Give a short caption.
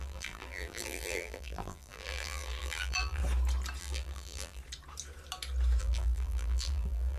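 Spoons and chopsticks clicking and scraping against bowls and an earthenware ttukbaegi of soup, with stirring and small splashes of broth.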